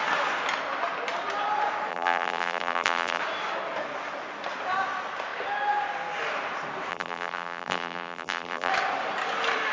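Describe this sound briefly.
Ice hockey play echoing in a near-empty rink: skates scraping the ice, sharp clacks of sticks on the puck and hits against the boards, with players shouting to each other.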